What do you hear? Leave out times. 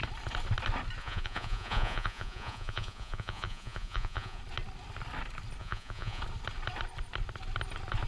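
Santa Cruz Nomad full-suspension mountain bike descending a rough dirt singletrack: tyres rolling over dirt and loose stones, with constant irregular rattling and clicking from the bike over a steady low rumble of wind on the microphone.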